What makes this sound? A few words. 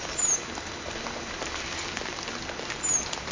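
birds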